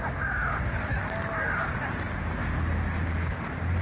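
Two short, harsh bird calls, about a second and one and a half seconds in, over a steady low outdoor rumble.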